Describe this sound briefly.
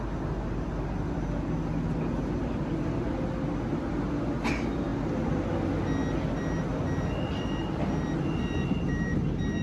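Siemens Inspiro metro train standing with a steady hum.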